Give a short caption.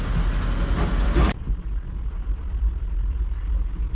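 Inside the cab of an Eicher Terra 16 tipper truck on the move: the diesel engine rumbles and there are sharp knocks and rattles.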